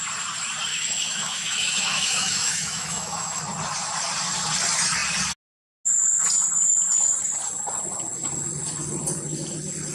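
Outdoor ambience dominated by a steady high-pitched insect drone. The sound drops out briefly about five and a half seconds in, then comes back with a short run of sharp clicks before settling again.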